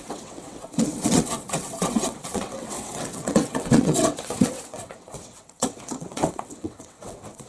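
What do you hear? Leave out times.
Broken brick, clay and soot being scraped and picked out of a brick stove by hand, with irregular scraping and clattering of rubble.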